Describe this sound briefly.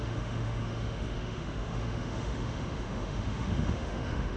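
R160 New York City subway train in the station: the train's steady rumble and low hum.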